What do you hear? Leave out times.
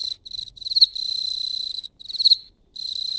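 Field cricket chirping, wings rubbed together to make a high, pulsing trill. It gives a few short chirps.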